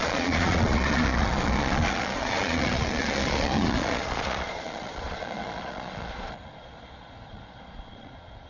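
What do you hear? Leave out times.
Belgian NMBS/SNCB InterCity passenger train passing through the station without stopping.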